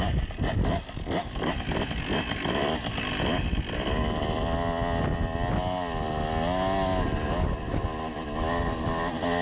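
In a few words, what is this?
motorcycle engine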